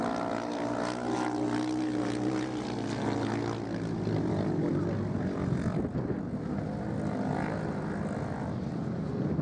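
Several off-road racing motorcycles' engines running hard, their pitch rising and falling as the riders accelerate and ease off.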